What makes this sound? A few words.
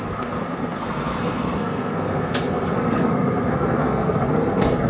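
grill lid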